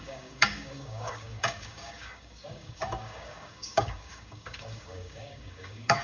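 Chicken pieces sautéing in a pot, stirred with a spoon that knocks and scrapes against the pot about once a second, over a light sizzle.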